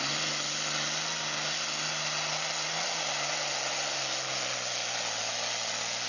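Diesel pulling tractor under full load, dragging the weight-transfer sled: a loud, steady engine drone whose pitch wavers slightly, with a strong hiss over it.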